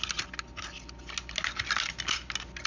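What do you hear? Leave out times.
Plastic Transformers Titans Return Six Shot figure being transformed by hand: a dense, irregular run of clicks, snaps and rattles as its plastic parts are moved and pegged into place.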